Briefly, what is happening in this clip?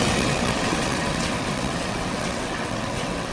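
Freight train cars rolling past: a steady rumble of wheels on rail with repeated clicking.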